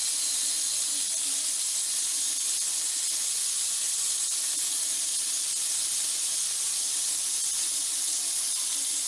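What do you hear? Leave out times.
Homemade electric band sawmill cutting through a pear log.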